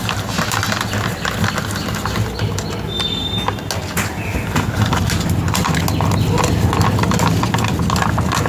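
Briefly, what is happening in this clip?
Plastic drinking straws stirring thick PVA-glue slime in a thin plastic cup: irregular sharp clicks and taps of the straws against the cup, over a low steady hum.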